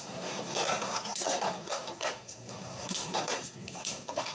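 Two Beyblade spinning tops, Beat Lynx and Fang Leon, battling in a plastic stadium: about eight sharp clacks at irregular intervals as their metal wheels collide.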